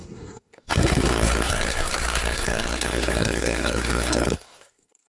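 Cordless Parkside 20 V impact driver converted to a 1/2-inch impact wrench, hammering in reverse on an M20 bolt held in a vise and breaking it loose. The rapid, steady hammering of the impact mechanism runs for nearly four seconds, then cuts off abruptly.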